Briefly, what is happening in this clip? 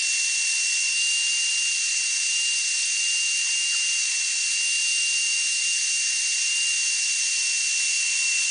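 Benchtop bandsaw running and cutting a quarter-inch wood template: a steady machine whine with blade hiss.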